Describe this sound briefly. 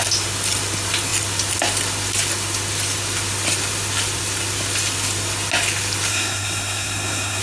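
Wooden chopsticks stirring courgette flowers through thin batter in a mixing bowl, soft wet squishing with a few sharp clicks as the chopsticks knock the bowl.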